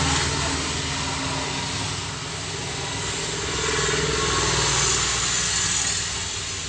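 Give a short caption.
Low rumble of passing road vehicles, swelling and fading a few times.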